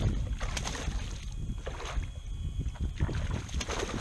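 Wind buffeting the microphone, with water lapping and slapping against a plastic fishing kayak's hull in a few sharp strokes.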